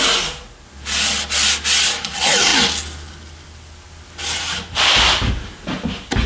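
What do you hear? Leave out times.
Painter's tape being pulled off the roll and pressed down along the edge of a wooden drawer.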